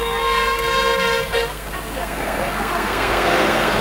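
A vehicle horn gives one steady blast of about a second and a half, then a short second toot. Then a bus passes close by, its noise getting louder to a peak near the end.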